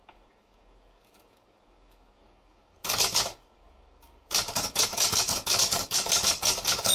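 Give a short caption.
Olympia Traveller De Luxe manual portable typewriter being typed on.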